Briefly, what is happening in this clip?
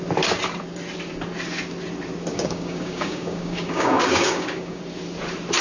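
Scattered kitchen knocks and clunks over a steady low hum.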